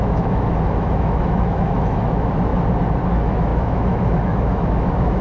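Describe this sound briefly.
Sotetsu 10000 series electric train running at steady speed, heard from inside the passenger car: a continuous low rumble of the wheels and running gear on the track.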